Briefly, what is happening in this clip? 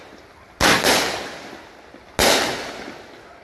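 A 200-gram consumer fireworks cake (Raccoon Fireworks' Monkey Business) firing single shots.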